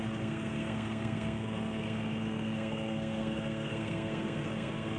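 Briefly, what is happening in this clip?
Otter floatplane's engine and propeller running at takeoff power, heard from inside the cabin.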